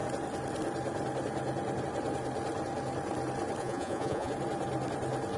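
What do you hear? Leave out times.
Usha Janome Dream Maker 120 computerized sewing machine stitching a decorative pattern, its motor and needle running at a steady speed.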